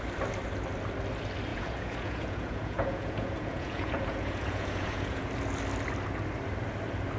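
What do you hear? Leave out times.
Steady low rumble of a coastal cargo ship's diesel engine as the ship moves slowly through the harbour, with a faint wash of water and wind.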